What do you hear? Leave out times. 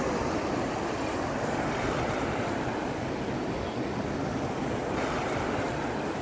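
Ocean surf breaking and washing up onto a sandy beach, a steady rush of water, with wind buffeting the microphone.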